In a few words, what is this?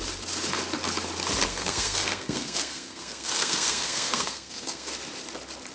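packing paper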